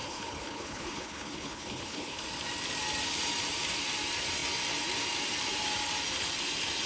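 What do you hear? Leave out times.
Vertical band sawmill blade cutting lengthwise through a teak log, a steady whirring hiss of saw and motor.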